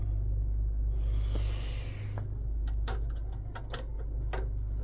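Light, irregular clicks and taps of small screws, washers and a hand tool as boat hardware is fastened to a hull, after a brief soft rustle, over a steady low hum.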